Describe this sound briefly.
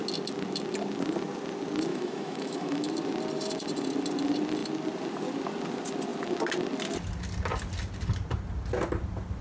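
Light clicks, taps and small rattles of metal parts being handled: a bolt, washer and nut being fitted through a mower's steel side plate and parts picked from a plastic box.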